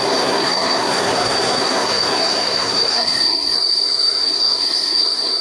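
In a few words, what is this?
train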